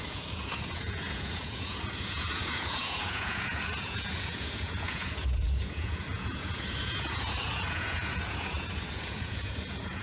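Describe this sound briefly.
Wltoys K989 1:28-scale RC car running on asphalt.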